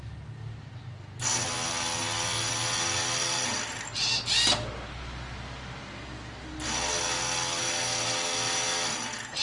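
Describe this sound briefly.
Semi-automatic cotton wick making machine cycling on its own.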